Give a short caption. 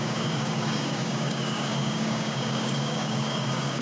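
Class 390 Pendolino electric train at the platform, starting to pull away: a steady low electrical hum with a thin high whine from its traction equipment.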